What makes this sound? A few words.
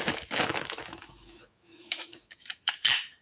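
plastic bag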